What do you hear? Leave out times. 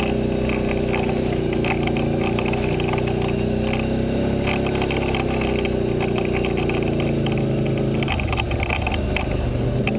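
ATV engine running as the quad climbs and bumps along a dirt trail.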